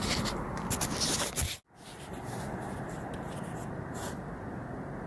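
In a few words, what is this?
handling noise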